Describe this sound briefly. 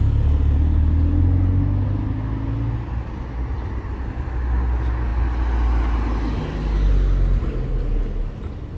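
Road traffic.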